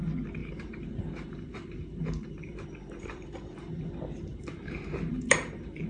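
Mouth chewing a juicy fruit salad of grapes and kiwi in oat yogurt, with many small wet clicks, close to the microphone. A sharp clink of a metal spoon against the ceramic bowl stands out about five seconds in.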